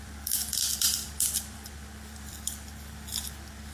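A quick cluster of crisp, high crunching clicks about half a second in, typical of chewing crispy fried chicken close to a phone microphone, with a few fainter clicks later. A steady low hum runs underneath.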